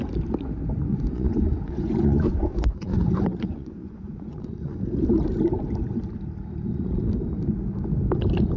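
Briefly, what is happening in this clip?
Muffled underwater noise heard through a camera's waterproof housing: an uneven low rush of moving water with scattered clicks and gurgling bubbles.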